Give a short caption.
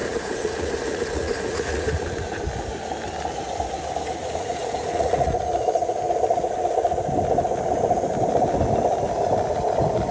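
Radio-controlled model truck's electric motor and gearbox whirring steadily with a rattle as it crawls through tall grass.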